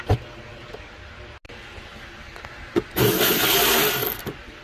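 A Milwaukee cordless electric ratchet runs in one burst of about a second, a few seconds in, backing off the hose clamp on the air intake duct. Before it come a few light clicks and knocks from handling the rubber intake boot.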